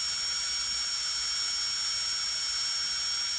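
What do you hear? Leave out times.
Dentist's drill running at full speed with a steady high-pitched whine.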